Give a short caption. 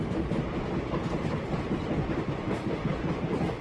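ICF passenger coach of an express train running at speed: a loud, steady rumble of wheels on rail with sharp clicks and clatter from the wheels and coach.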